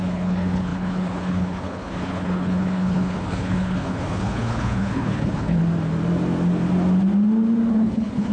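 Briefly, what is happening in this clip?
Lamborghini supercar engine idling with a steady drone amid city traffic.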